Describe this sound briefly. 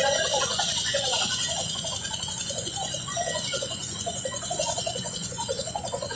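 Boeing CH-47 Chinook helicopter running on the ground, its tandem rotors turning: a steady low drone under a steady high whine and hiss, with a crowd's voices scattered through it.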